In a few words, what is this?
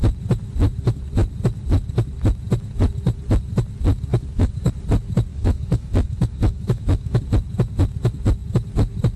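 thudding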